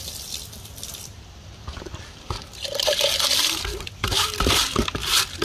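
Washed rice being tipped from a plastic bowl into a pot of boiling pumpkin water. From about two and a half seconds in there is a wet pouring and splashing, followed by a run of sharp splashes and knocks as the rice goes in.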